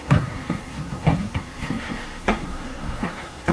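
Four soft clicks or taps, about one a second, over quiet room tone.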